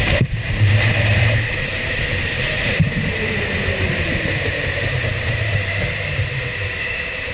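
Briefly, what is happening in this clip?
Go-kart running flat out from on board, its motor pitch rising and falling as it goes through the corners, with a steady high whine.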